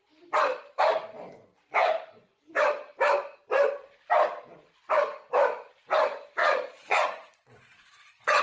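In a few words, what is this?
dog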